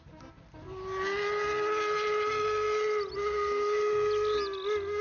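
Steam locomotive whistle blowing one long, steady blast that starts about a second in, wavering briefly twice.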